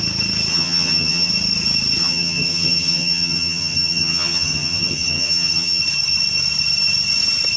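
Steady, high-pitched insect drone that holds one pitch throughout, over a low, unsteady murmur.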